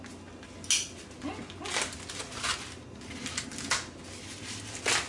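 A knife cutting through packing tape and cardboard wrapping, in several short scratchy strokes.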